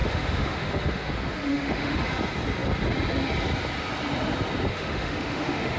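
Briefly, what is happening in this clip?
ICE 4 (DB class 412) high-speed electric train rolling past along the platform track.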